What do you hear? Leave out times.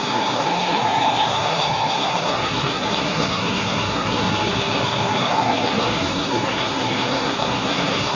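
Case 430 tractor engine running steadily in deep cold.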